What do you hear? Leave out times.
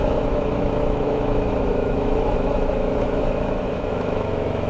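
BMW G 310 GS motorcycle's single-cylinder engine running steadily while riding, its note rising and falling a little.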